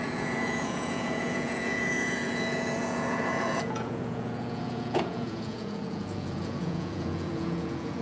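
Bandsaw running and cutting along a walnut board, a steady hissing whine that stops abruptly about three and a half seconds in as the blade clears the wood. The saw keeps running more quietly after that, with a single sharp knock about a second later.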